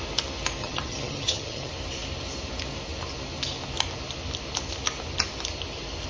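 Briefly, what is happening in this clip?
Baby monkey handling and nibbling a stick of cake: scattered small clicks and crunches at an irregular pace over a steady low hum.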